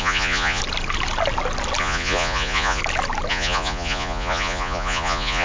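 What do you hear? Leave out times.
A shallow stream running and trickling steadily, with a constant patter of small gurgles.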